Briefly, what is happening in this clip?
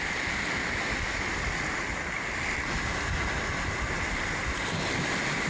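Small waves breaking and washing up a sandy beach, a steady surf hiss, with wind rumbling on the microphone.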